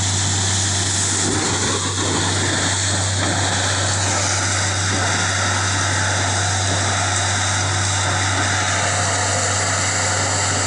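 A machine running steadily: a constant low engine hum with a rushing noise over it.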